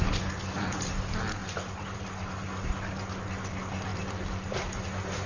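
Kittens playing on a tiled floor around a plastic laundry basket: scattered light knocks and scrapes of paws and bodies, with a short kitten mew near the start.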